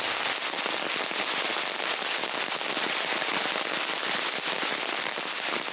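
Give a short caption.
Heavy downpour of rain falling steadily, spattering on the ground and the tent fabric.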